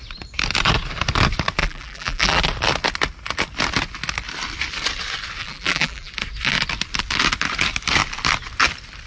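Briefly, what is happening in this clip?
Plastic sheeting and a plastic bag crinkling and rustling as they are handled, lifted and folded, in irregular bursts with short lulls between.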